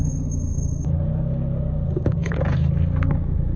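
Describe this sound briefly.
A car's engine running at low speed while its tyre slowly rolls over and crushes objects on asphalt.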